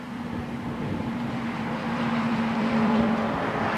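Motor engine running with a steady hum, its noise building to a peak about three seconds in and then easing off.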